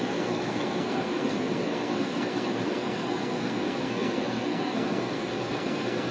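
Steady whirring of ventilation fans, an even rushing noise with a faint constant hum under it.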